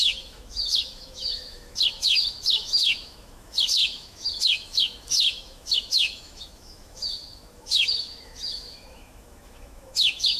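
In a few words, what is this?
bird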